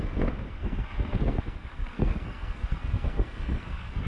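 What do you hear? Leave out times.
Wind buffeting the camera's microphone during a mountain bike ride down a dirt trail, over the rumble of the tyres on dirt. Frequent short knocks and rattles from the bike come as it goes over bumps.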